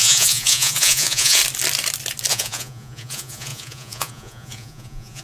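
Foil Pokémon booster pack wrapper crinkling and tearing as it is opened, for about three seconds, followed by a few faint ticks.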